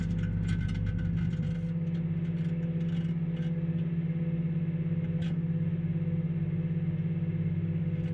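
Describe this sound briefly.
Microwave oven running with its steady electrical hum while a butane lighter burns inside it.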